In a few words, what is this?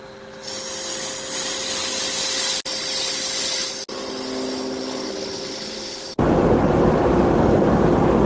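wood lathe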